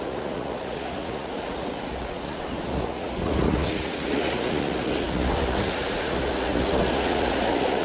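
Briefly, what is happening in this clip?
Rough ocean surf washing and breaking over a rocky shoreline, swelling louder a few times, with wind buffeting the microphone.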